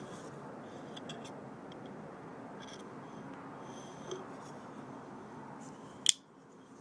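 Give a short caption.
An IKBS flipper folding knife with a titanium and carbon-fibre handle being worked in the hand.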